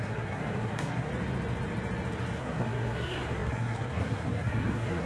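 A motor vehicle engine running steadily, with a low, even rumble.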